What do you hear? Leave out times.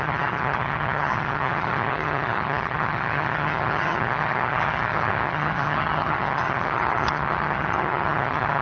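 Steady outdoor wash of noise at a soccer field with indistinct voices of players and spectators mixed in, no single sound standing out.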